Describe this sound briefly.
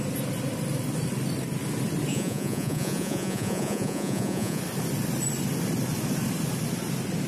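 Dense road traffic of motorcycles and cars running steadily, a constant low rumble of engines and tyres heard from within the moving traffic.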